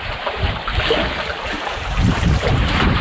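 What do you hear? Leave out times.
Wind gusting on the microphone, a rumbling buffet, over small waves washing and lapping against a rocky shoreline.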